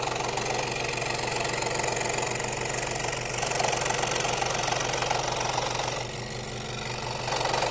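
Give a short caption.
Electric scroll saw running, its reciprocating blade cutting a curved line through plywood. The steady machine hum carries throughout, with the cutting noise growing louder in stretches as the workpiece is fed and turned into the blade.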